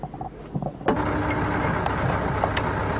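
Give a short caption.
A few light metallic clicks of hand tools on machinery.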